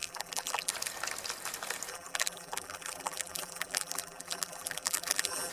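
Hot water poured in a thin stream from a kettle into a collapsible bowl, splashing onto a rubber airbag lying in the water, with many small irregular splashes and a fuller rush near the end.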